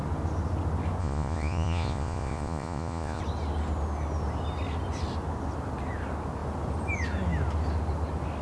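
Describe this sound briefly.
Birds calling at the shoreline: short, high chirps and whistles.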